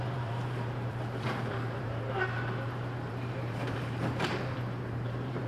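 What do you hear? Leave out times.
Motorized sectional garage door closing.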